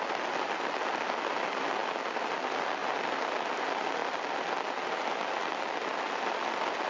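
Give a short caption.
Heavy rain falling steadily on grass and wet concrete, an even hiss of drops.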